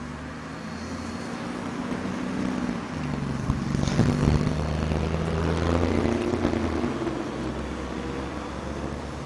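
Peppercorn A1 Pacific steam locomotive 60163 Tornado creeping slowly forward under steam, giving a steady low rumble with a hiss of steam over it. It grows louder towards the middle, where there are a few sharp clicks, then eases off.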